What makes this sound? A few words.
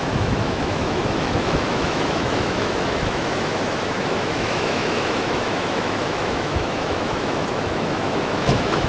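ocean waves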